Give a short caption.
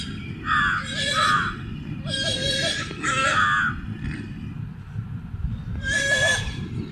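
Crows cawing repeatedly in harsh calls that come in clusters.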